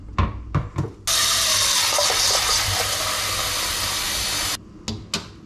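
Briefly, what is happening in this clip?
A chef's knife slicing an avocado.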